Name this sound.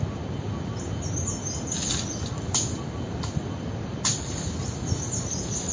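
bird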